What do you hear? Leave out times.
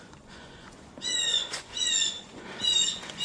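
Squirrel bark calls.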